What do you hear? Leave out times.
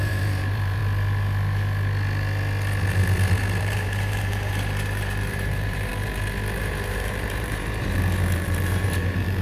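Electric straight-knife cloth cutting machine running, its motor humming steadily while the vertical blade cuts down through a tall stack of fabric layers, with louder stretches now and then.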